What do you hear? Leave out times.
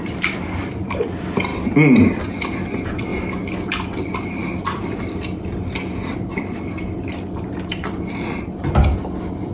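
Close-up eating sounds: chewing, with small scattered clicks of clam shells and fingers handled in a glass bowl.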